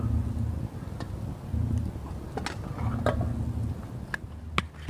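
Handling noise from a drawstring mesh stuff sack being opened, with a few sharp light clicks that come closer together near the end, over a low uneven rumble.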